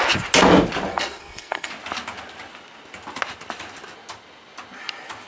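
A loud thump about half a second in, amid brief rustling, then light, irregular clicking of laptop keys being typed.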